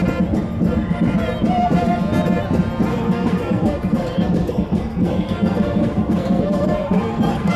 Regent St, Marylebone, London, UK - Extinction Rebellion: Ode to Joy band and opera singers
Extinction rebellion fashion show. Blocked from traffic, two pink carpets were rolled out across Oxford Circus for a colourful imaginative fashion show, while the band and opera singer belted out Ode to Joy and other tunes.